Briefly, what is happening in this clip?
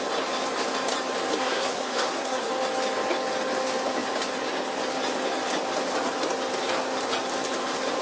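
Tuna fishing boat's machinery running: a steady hum at one unchanging pitch under a constant hiss, with continuous rapid clicking and rattling.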